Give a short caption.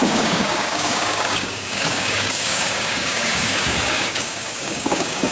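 Automatic carton erector and case sealer running: continuous mechanical clatter with frequent clicks and knocks, over a steady hiss of air from the pneumatic parts.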